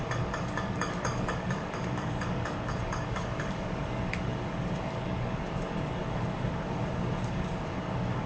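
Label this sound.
ship machinery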